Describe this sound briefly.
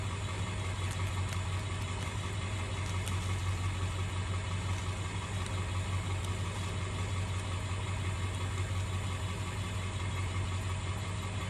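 Irrigation pump motor running steadily, with a constant low hum.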